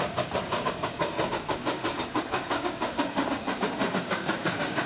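Durango & Silverton narrow-gauge steam locomotive No. 481 working, its exhaust chuffing in a fast, even beat of about six chuffs a second.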